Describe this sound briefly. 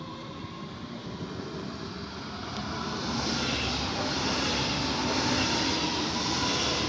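Stuttgart S-Bahn electric multiple unit pulling away close by, its traction motors giving a steadily rising whine.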